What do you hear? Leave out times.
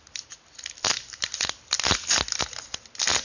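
Trading-card pack wrapper crinkling and tearing.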